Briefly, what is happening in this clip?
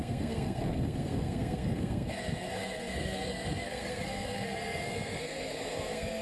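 Pickup race truck's engine heard from inside the cab at racing speed.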